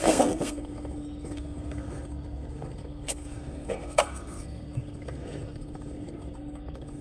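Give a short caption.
A steady machine hum over a low rumble.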